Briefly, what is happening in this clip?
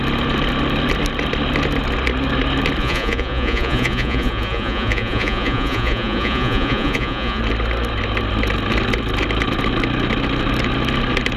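Honda TRX450 ATV's single-cylinder four-stroke engine running under way on a dirt trail, its pitch shifting a little as the throttle changes.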